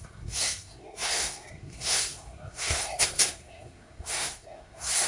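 Short-handled grass broom sweeping a packed-earth yard: a run of short swishing strokes, about one or two a second.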